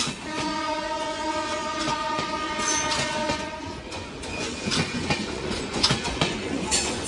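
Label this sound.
train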